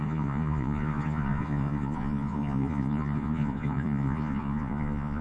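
Muffled underwater ambience heard through a camera housing: a steady low rush of water with faint scattered crackling.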